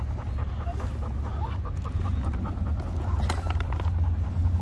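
Dog panting, with the light rustles and clicks of a folding camping chair's metal frame and fabric being collapsed, and one sharp click about three and a half seconds in.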